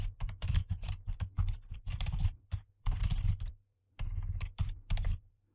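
Typing on a computer keyboard: a quick, uneven run of keystrokes with a short pause a little past the middle.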